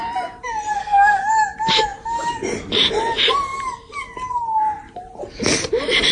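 A run of high, wavering, drawn-out whining cries, one after another, broken by sharp sniffing or sobbing breaths.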